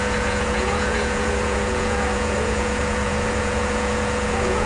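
Steady electrical mains hum: several fixed tones held over a constant background hiss.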